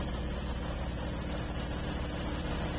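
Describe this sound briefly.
PZL-104 Wilga's radial engine and propeller running at high power, heard from inside the cockpit during the takeoff run and climb-out.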